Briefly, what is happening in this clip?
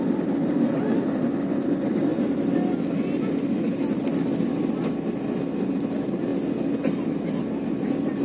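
Steady cabin noise of a jet airliner in its climb: the engines and rushing air make an even low rush that never lets up.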